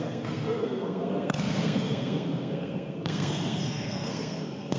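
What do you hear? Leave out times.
A volleyball is struck by hand again and again during a rally: a series of sharp, irregular smacks from serves, passes and sets, echoing in a large gymnasium, with players' voices underneath.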